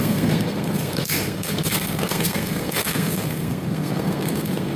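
Clear plastic protective film being peeled and handled on a hard-shell suitcase, crinkling and crackling in irregular spurts. The crackles are loudest in the first three seconds and fainter toward the end.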